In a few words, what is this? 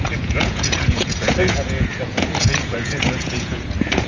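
footsteps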